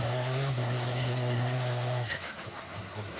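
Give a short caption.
Ford TW-10 tractor's diesel engine running flat out under heavy load while pulling the sled, a steady loud drone with black smoke at the stack.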